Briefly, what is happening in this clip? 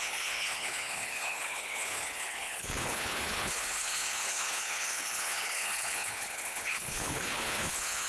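Small handheld electric circular saw cutting PVC pipe into short lengths. The motor runs with a whine that repeatedly sinks in pitch, broken by several loud rasps as the blade goes through the pipe.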